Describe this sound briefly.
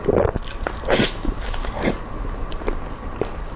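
Close-miked chewing of a cream cake with green grapes: wet mouth smacks and many short, sharp clicks, over a faint steady hum.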